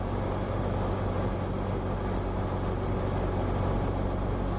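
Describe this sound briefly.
Light aircraft engine droning steadily in the cockpit during a landing approach.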